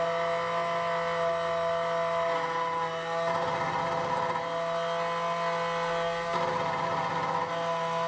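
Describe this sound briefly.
SEC-E9 CNC key cutting machine milling a Honda HON66 key blank: the spindle motor whines steadily while the clamp is driven under the cutter, its low hum changing pitch in steps as the axes move.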